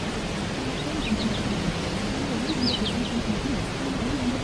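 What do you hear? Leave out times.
Birds chirping in short bursts over a steady background hiss, with a low, indistinct murmur like a muffled voice underneath.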